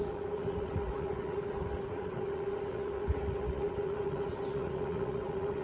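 Steady mechanical hum with one constant mid-pitched tone, under soft intermittent rustling of cotton cloth being handled.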